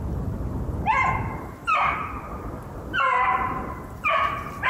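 Hounds baying as they run a hare's track: five calls about a second apart, each dropping slightly in pitch as it starts.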